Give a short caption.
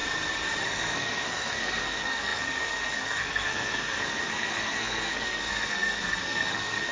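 Syma S009 remote-control toy helicopter in flight: its electric motors and rotors give a steady high-pitched whine over a whirring hiss.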